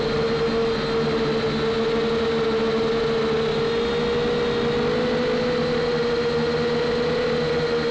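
Electric motors and propellers of a small camera drone, a steady high hum that wavers slightly in pitch. It is heard loud through the aircraft's own camera.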